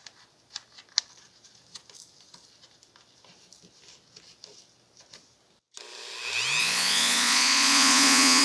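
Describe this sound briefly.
Light clicks and taps as an abrasive-pad mandrel is fitted into a handheld rotary tool's collet.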